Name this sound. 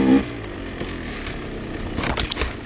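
dirt bike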